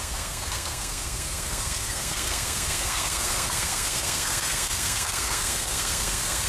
Bamboo grove in Tsuji, Rittō City, Shiga Prefecture, Japan - Wind in Bamboo
Wind passing through a small bamboo grove with some dry and fallen branches, aircraft and nearby traffic. Recorded with a Sony PCM-M10 recorder and two small omnidirectional microphones attached to either side of a backpack lying on the ground.
Tsuji, 八王子薬師堂, 13 March, ~15:00